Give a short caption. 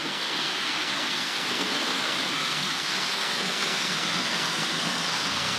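Tri-ang R.350 Mallard 00-gauge model locomotive running fast with its coaches: a steady rushing noise of motor and wheels on the rails.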